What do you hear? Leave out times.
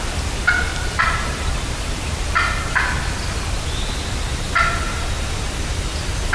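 Turkey calling.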